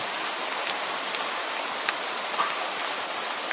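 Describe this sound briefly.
Small rocky forest stream splashing and trickling over stones: a steady bright hiss with scattered small drip-like ticks.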